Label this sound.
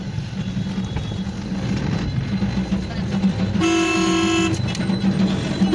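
car horn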